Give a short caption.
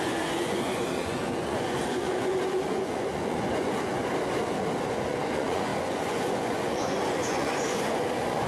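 E231-series electric commuter train pulling out of the platform and accelerating.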